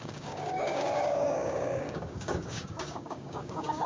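Chickens clucking, with one longer call lasting about two seconds, then shorter broken clucks near the end.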